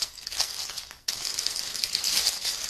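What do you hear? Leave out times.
Clear plastic bag crinkling as it is handled and turned over in the hands.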